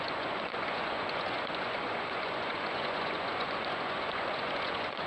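Steady rain falling, an even hiss with scattered light ticks of drops, over a thin constant high whine.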